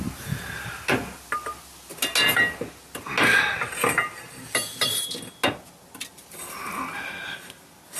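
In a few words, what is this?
starter solenoid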